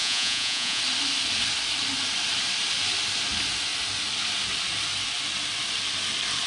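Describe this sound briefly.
Finely diced potatoes sizzling steadily in hot oil in a pan as they are stirred with a spatula, being fried until soft.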